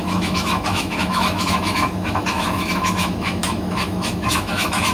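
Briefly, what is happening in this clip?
Continuous rapid scratching and rubbing, many small irregular strokes, over a steady low hum.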